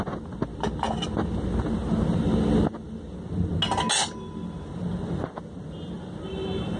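Metal lid and aluminium pot of an electric rice cooker being handled: light clinks and knocks, with a louder metallic clatter about three and a half seconds in, over a low steady background noise.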